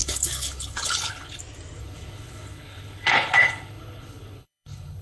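Milk poured from a mug into a stainless-steel electric multi-kettle pot, with a low trickling and splashing. Just after three seconds in come two sharp clinks with a short ring, the loudest sounds.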